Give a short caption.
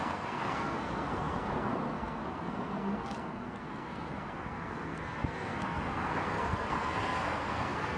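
Jet airliner engines running as planes pass the runway: a steady, loud noise.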